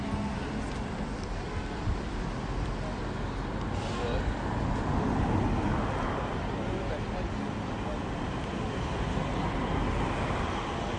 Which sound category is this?
Soundscapes > Urban